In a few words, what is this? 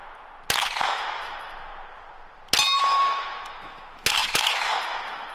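gunshot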